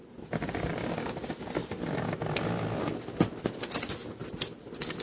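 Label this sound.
scratching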